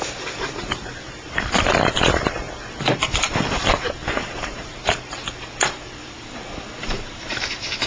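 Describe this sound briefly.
Felt-tip marker rubbing and scratching across paper as a drawing is coloured in, with scattered knocks and bumps.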